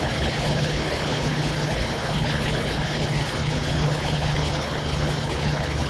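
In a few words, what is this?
hum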